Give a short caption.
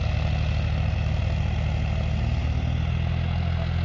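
Diesel tractor engines running under load, pulling cultivators through soil, with a steady low engine note.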